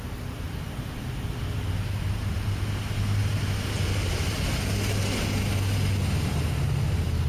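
A motor vehicle passing: a low engine hum with a rising hiss that peaks about four and a half to five and a half seconds in and then eases.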